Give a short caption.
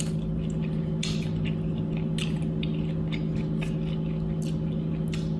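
Close-up mouth sounds of someone eating chicken wings: chewing and biting, with many short irregular clicks and crunches, over a steady low hum.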